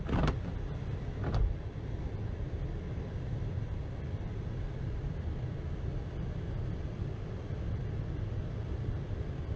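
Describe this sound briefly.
A vehicle driving, heard from inside the cab as a steady low rumble.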